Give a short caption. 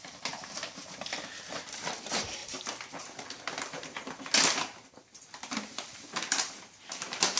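Large plastic dog food bag crinkling and rustling in irregular crackling bursts as a dog rummages inside it with its head buried, louder surges coming with its bigger shoves.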